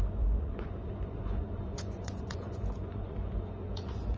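Packed cornstarch chunks crackling and clicking as fingers with long nails pinch through the pile and break a piece off, in two short crisp clusters over a low steady hum.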